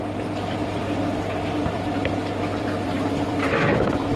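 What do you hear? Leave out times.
A homemade pot still running an apple brandy batch.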